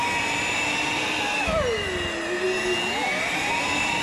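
Electric hand mixer running, its beaters whipping a thick creamy pie filling. The motor's whine sags in pitch a little before halfway, with a short low thud, and climbs back about a second later.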